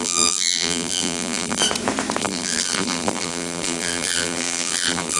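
Maytag Jetclean Quiet Pack dishwasher running: a steady pump hum with short, high-pitched squeaks coming at irregular intervals and a quick run of ticks about one and a half seconds in. The squeaking is the fault noise, a broken-off piece of the discharge pump housing rubbing on the impeller.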